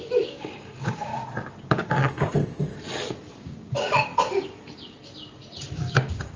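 Kitchen knife cutting strawberries on a plastic cutting board: irregular knocks and taps as the blade goes through the fruit and hits the board.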